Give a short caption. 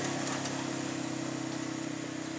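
A motor vehicle passing on the road.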